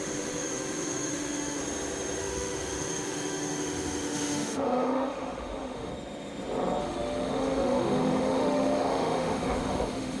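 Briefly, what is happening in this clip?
Twin-turbo 5.0 V8 of a 2015 Ford Mustang GT running on a chassis dyno, in long steady stretches broken by brief dips as it goes through the gears.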